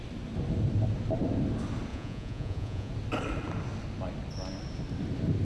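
Handheld microphone being handled between speakers: low rumbling handling noise with a sharp click about three seconds in, under faint voices.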